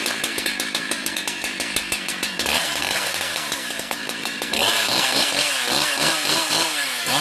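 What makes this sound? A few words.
chainsaw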